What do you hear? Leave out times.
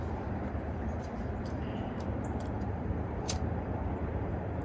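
A handheld lighter flicked repeatedly with the thumb, a few sharp clicks.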